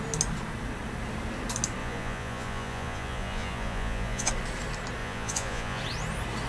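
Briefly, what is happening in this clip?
A few faint computer-mouse clicks.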